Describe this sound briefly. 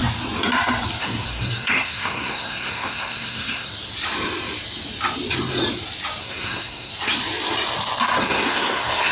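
Jalebi deep-frying in hot oil in a steel pot, a faint steady sizzle, with scattered sharp clinks of metal tongs against the pot as the pieces are turned and lifted out.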